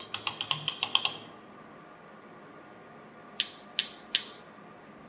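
Light metallic clicks: a quick run of about nine in a second, then three single sharp clicks about half a second apart, from small steel hand tools being handled.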